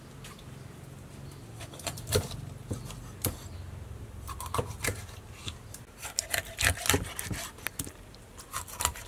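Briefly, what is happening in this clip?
Kitchen knife chopping a snakehead fish into steaks on a wooden cutting board: irregular sharp knocks of the blade through the fish onto the board.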